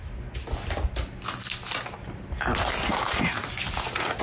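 Paper being handled on a desk for junk journaling: rustling and crinkling with short taps, getting busier about two and a half seconds in.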